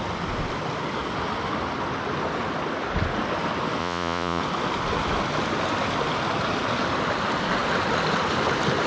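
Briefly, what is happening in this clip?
River rapids rushing over rocks.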